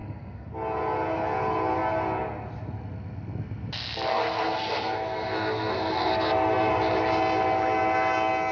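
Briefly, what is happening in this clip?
Norfolk Southern freight locomotive's air horn blowing for a grade crossing.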